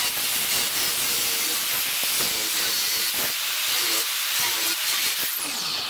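Angle grinder with a thin cutoff wheel cutting through steel plate: a steady, loud grinding hiss, with the motor's hum wavering in pitch as the wheel loads in the cut. Near the end the cutting stops.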